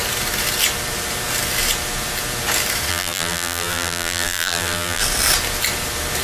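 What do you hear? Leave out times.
Carving knife made from a modified Mora blade slicing shavings from basswood: short, scratchy cuts at an irregular pace, about ten of them.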